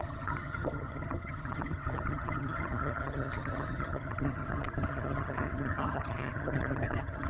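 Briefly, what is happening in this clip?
Underwater sound of a scuba diver breathing from a regulator on a 19 cu ft pony tank.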